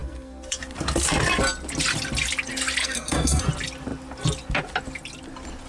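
Water spilling and dripping out of a Sea-Doo exhaust cone as it is pulled apart, with sharp metal clicks; the cone is full of water.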